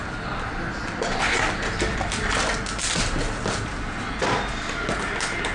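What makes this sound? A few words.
card pack wrapper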